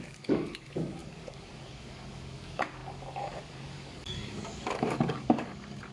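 Boiled jengkol (dogfruit) slices sliding and tumbling out of an aluminium pot into a plastic colander, with knocks of the pot against the colander. A few separate knocks come early on the tipping, then a dense run of clattering thuds about four and a half seconds in as the bulk of the slices drops out.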